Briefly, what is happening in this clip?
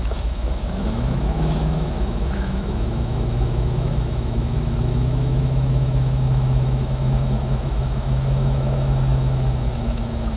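Land Rover engine running.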